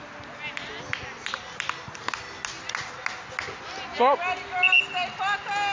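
Hand claps from the sideline: a few scattered claps, then about five sharp, evenly spaced claps around the middle. A voice calls out in the last two seconds.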